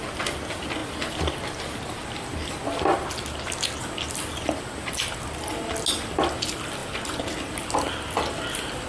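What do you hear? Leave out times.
Wet eating sounds: fingers mixing rice with fish curry on a plate and chewing.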